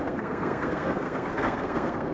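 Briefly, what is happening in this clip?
Wind rushing over the camera's microphone as a skier descends, mixed with the steady hiss of skis running over groomed corduroy snow.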